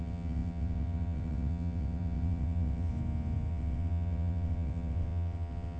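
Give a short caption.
Boeing 737-700's CFM56-7B jet engines at takeoff thrust, heard inside the cabin: a steady, loud low rumble with several steady whining tones layered on top. This runs through the takeoff roll, liftoff and initial climb.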